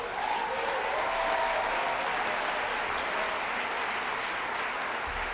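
Audience applauding steadily in a large hall.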